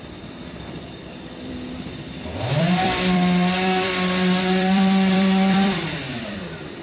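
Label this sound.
chainsaw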